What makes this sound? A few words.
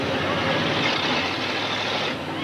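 car engine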